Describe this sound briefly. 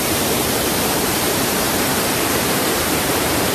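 Water rushing steadily over a small rocky waterfall cascade, an even, continuous rush.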